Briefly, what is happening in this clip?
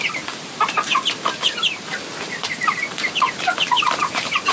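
A mixed flock of seven-week-old chicks (Copper Marans, Welsummer, Black Ameraucana and Barred Plymouth Rock) peeping and clucking.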